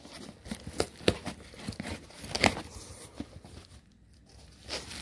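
Cardboard shipping box being torn open by hand: short tearing and crinkling sounds with a few sharp cracks, and a pause about three and a half seconds in.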